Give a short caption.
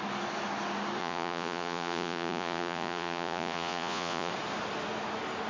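Steady road traffic noise: a continuous rush with a low engine hum under it.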